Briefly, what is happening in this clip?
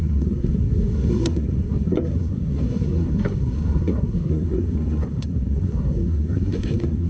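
Small boat's engine running steadily, with scattered light knocks.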